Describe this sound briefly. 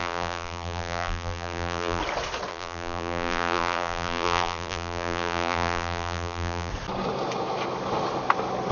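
Water rushing and splashing along the hull of a 30 ft sailing sloop moving fast under sail, with wind on the microphone.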